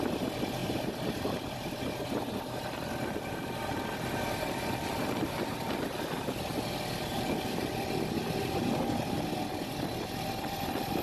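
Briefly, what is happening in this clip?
Motorcycle-drawn tuk-tuk's engine running steadily as it drives, heard from the open passenger cab together with road and passing traffic noise.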